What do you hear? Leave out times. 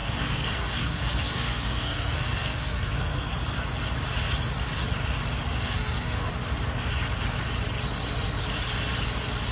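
Hot-air rework station handpiece blowing on a circuit board, heating a surface-mount IC to melt its solder: a steady rush and hum with a high, wavering whistle that glides up and down in pitch.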